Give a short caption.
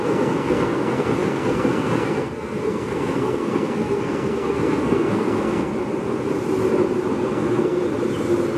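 KRL Commuter Line electric multiple-unit train running close past in heavy rain.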